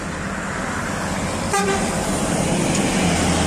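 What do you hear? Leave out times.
Street traffic passing.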